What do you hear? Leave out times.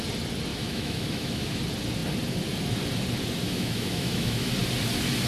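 Automatic car wash tunnel spraying water and mist over the car, heard from inside the cabin as a steady rushing noise with a low hum underneath, slowly getting louder.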